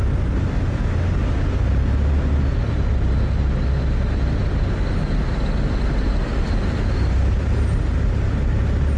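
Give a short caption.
Steady road and traffic noise heard from inside a car driving through a highway tunnel, with a strong low rumble.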